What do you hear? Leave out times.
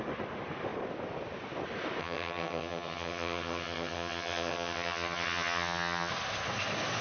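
Southwest Airlines Boeing 737 landing.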